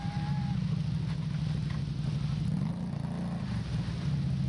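Off-road vehicle engine running steadily at a mud bog, its pitch wavering up and down a little.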